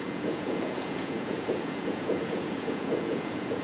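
Dry-erase marker squeaking and scraping across a whiteboard as a line of text is written, in short irregular strokes.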